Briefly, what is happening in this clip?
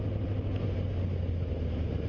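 A motorcycle engine under way, heard from the bike carrying the camera. Its pitch rises and falls slowly as the revs change through the curves, over a steady low rumble.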